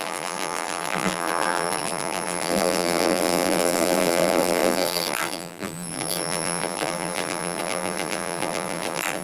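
MN-80 small lathe running while a single-point tool cuts an internal M33×1.5 thread in a brass nut, a steady machine sound with a faint high whine. It stops with a sharp click a little under five and a half seconds in, runs again about half a second later, and stops with another sharp click just before the end.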